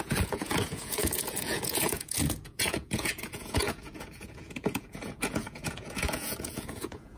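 Scattered clicks, taps and light scrapes of trading cards and their packaging being handled on a table, thinning out and stopping about seven seconds in.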